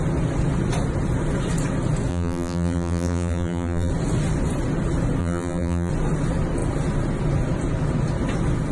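Steady low rumbling rush of bathwater churning in a tub, with no change in pitch or rhythm. It cuts off abruptly near the end.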